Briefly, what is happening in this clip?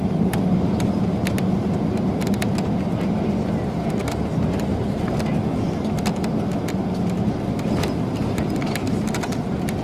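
Steady engine and road drone of a moving coach heard from inside the cabin, with scattered faint clicks.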